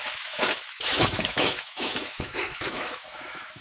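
Dry leaf litter crunching and rustling underfoot in irregular steps on a steep slope, dying away near the end.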